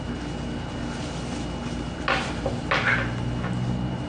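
Plastic gift bag rustling as it is untied and pulled open by hand, with two sharp crinkles a little over two seconds in, about half a second apart.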